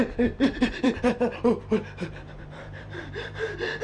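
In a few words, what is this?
laughter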